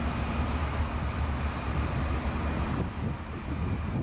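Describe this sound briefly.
Steady low rumble of a distant diesel-hauled freight train mixed with road traffic and wind on the microphone.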